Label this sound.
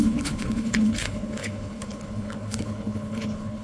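lovebird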